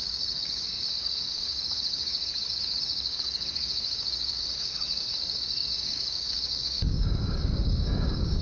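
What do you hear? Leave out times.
Dense, steady, high-pitched insect chorus in tropical bushland.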